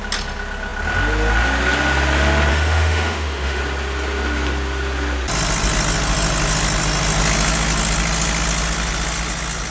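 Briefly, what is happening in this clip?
Kramer 320 wheel loader's diesel engine working, its pitch rising and falling as it is revved.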